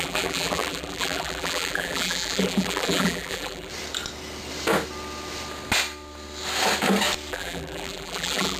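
Handling noise close to the camera's microphone: rustling with a string of sharp clicks and knocks, the loudest two about four and a half and five and a half seconds in, over a low steady hum.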